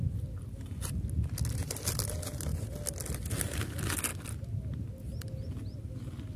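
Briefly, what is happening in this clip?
Crinkly foil snack packet rustling and crunchy fried snack being chewed: a string of short crackles and crunches.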